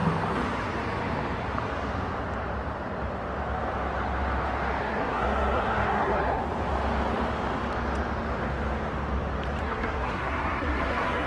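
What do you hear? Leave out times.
Passing road traffic.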